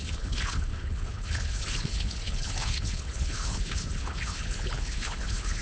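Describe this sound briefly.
Water from a garden hose runs steadily and splashes onto bare feet and a concrete slab, rinsing off a mud pack.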